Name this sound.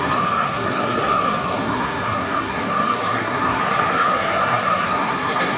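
siren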